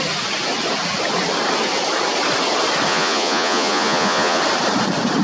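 Steady hiss of wind on the microphone, with a few short louder gusts near the end.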